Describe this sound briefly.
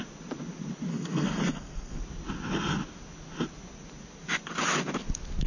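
Handling noise as the camera is picked up and re-aimed.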